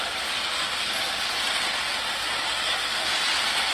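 Rock-train hopper cars rolling past at trackside, a steady noise of steel wheels running on the rails.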